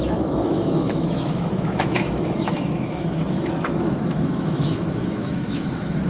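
Dobermann puppies growling in play while tugging at a rope toy, a steady low growl with a few sharp scuffs and clicks from their scrabbling on concrete.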